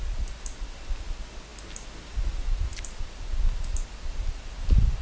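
Computer mouse clicks: several short, sharp clicks spaced roughly a second apart, over a low background rumble.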